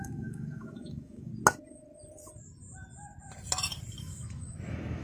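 A rooster crowing in the background in drawn-out, pitched calls, with two sharp clicks about one and three seconds in.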